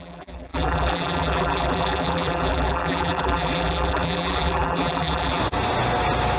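Diesel railcar standing at a platform with its engine idling: a steady low drone with a thin, steady whine above it. It starts abruptly about half a second in, after quieter station-hall background.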